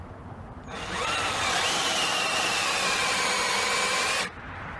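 Cordless drill boring a 5/8-inch hole into an aluminium piston, starting about a second in and running for about three and a half seconds with a motor whine that drops slightly in pitch, then stopping abruptly.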